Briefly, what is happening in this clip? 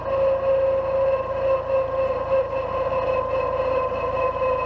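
Vintage tractor engines running steadily under way, heard from a camera on the hood. The first tractor's engine is deep and even.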